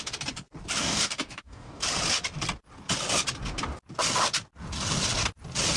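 Cordless drill-driver running in a series of short bursts about a second each, driving screws through drywall into the cabinet's metal framing.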